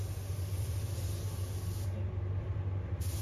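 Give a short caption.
Compressed-air hiss of a gravity-feed spray gun spraying silver car paint, over a steady low rumble.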